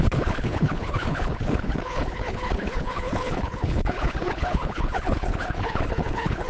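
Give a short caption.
A 50 W JPT fiber laser marker ablating a fired clay shard over repeated fast passes.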